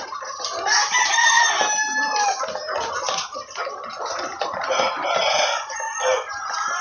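A flock of caged laying hens clucking and calling, many birds at once, with a longer drawn-out call from about a half to two and a half seconds in.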